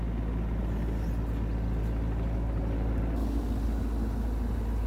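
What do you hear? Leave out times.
Bobcat E42 mini excavator's diesel engine running with a steady low drone.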